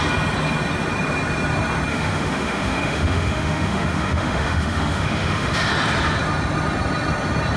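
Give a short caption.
A small steam switcher locomotive turning on a turntable.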